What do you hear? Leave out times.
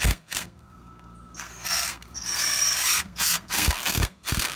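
DeWalt impact driver driving pocket-hole screws into pine 2x4s.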